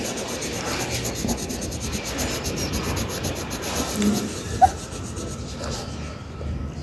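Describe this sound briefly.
Graphite pencil scribbling rapidly back and forth on paper, shading in a solid area with quick repeated strokes.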